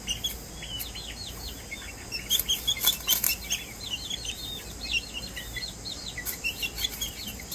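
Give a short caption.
A young Serama bantam chick, nearly eight weeks old, peeping: short, high calls repeated in quick runs with brief pauses between them.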